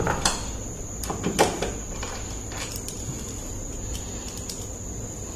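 Scattered light clicks and rustles as screws are fitted by hand into a plastic-wrapped TV stand, over a steady high-pitched whine.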